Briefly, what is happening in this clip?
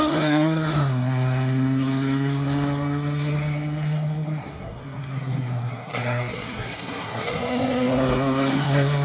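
Vintage small-displacement sports racing cars running at high revs on the circuit.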